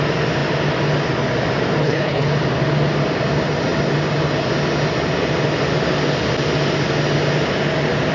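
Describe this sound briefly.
Boeing 787-10 airliner's Rolls-Royce Trent 1000 turbofans running at taxi power as it rolls across the apron: a steady low hum under a broad rush of jet noise.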